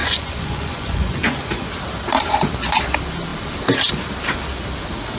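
Metal spoon scooping thick paste from a stainless steel bowl and knocking against the bowl and the glass jar as it fills: a handful of sharp clinks, the loudest about two and a half seconds in, with soft scraping between.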